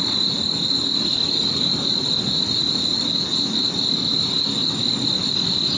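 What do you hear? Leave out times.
Insects trilling without a break: one high, fast-pulsing trill holds steady throughout, over a low, even background rumble.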